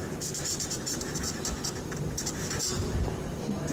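Felt-tip marker writing on paper: a faint run of short scratchy strokes as a word is written out.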